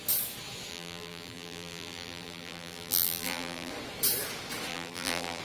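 Air-powered grease gun pumping grease into a rubber track's tensioner, giving four short hisses of air over a steady background hum.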